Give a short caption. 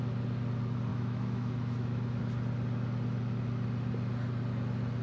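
Steady low electrical hum, unchanging, with no other events.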